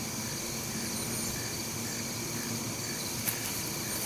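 Steady chorus of crickets and other insects, with a pulsing trill repeating about twice a second.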